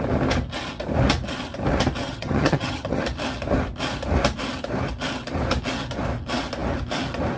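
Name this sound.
food chopper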